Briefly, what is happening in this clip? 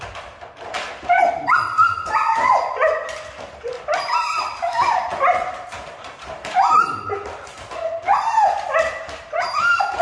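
Siberian husky shut in a wire crate whining and yipping.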